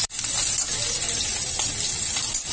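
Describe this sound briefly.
Chopped green chillies and garlic sizzling in hot mustard oil in a kadhai for a tadka, stirred with a metal spoon.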